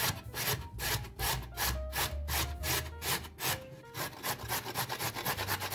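Carrot being grated on a stainless steel box grater, repeated rasping back-and-forth strokes at about three to four a second, quickening near the end.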